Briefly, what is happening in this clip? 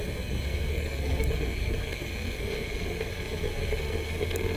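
SUV driving along a dirt track: a steady low engine and tyre rumble with a droning note, and scattered small ticks.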